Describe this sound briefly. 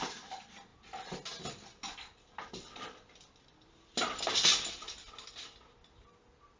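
Irregular metallic clinking, knocking and scraping as tools and pipe fittings are handled inside a water heater closet.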